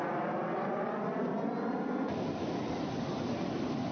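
Loud roar of an aircraft flying past, its tone sweeping slowly as it goes by. A little over two seconds in, the sound changes abruptly to a harsher, hissier roar.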